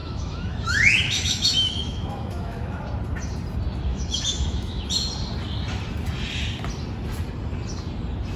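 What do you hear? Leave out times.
Bird calls.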